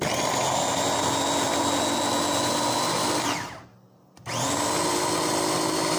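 Electric mini food chopper running, grinding shallots, garlic and tomato into a paste. It runs for about three seconds, winds down with a falling whine, and starts again after a half-second pause.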